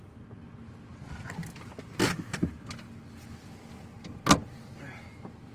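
Steady low road rumble inside a moving car's cabin, broken by a few sharp knocks: two a little after one and a half seconds in, and a louder one past the middle.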